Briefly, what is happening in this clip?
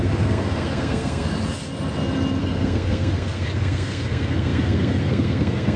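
VIA Rail passenger train led by a GE P42DC diesel locomotive passing at speed.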